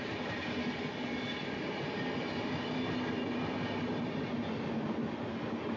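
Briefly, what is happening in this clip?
Passenger coaches of an Indian Railways express train, double-decker cars among them, rolling past at speed with a steady rumble of wheels on rail.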